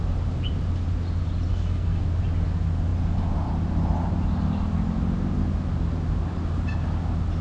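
Low, steady drone of an approaching diesel-electric locomotive (GEA 4530) still far off, with a faint rise and fall in pitch near the middle. A few short bird chirps sound over it.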